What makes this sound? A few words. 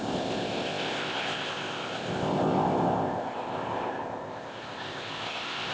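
ocean surf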